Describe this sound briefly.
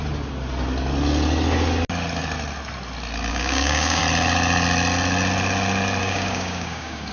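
Caterpillar D6R XL bulldozer's diesel engine working, its note sagging and climbing back several times as the machine loads and unloads.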